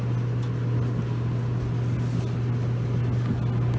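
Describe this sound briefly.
Maytag clothes dryer running mid-cycle: a steady, even hum from the motor and the turning drum.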